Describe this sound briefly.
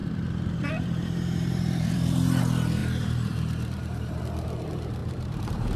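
Car engine running at a steady idle, heard from inside the car.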